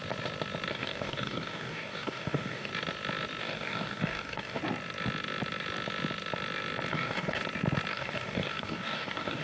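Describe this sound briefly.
A baby hedgehog eating from a saucer, its lapping and chewing making faint, irregular wet clicks and smacks. Under them runs a faint, steady high hum.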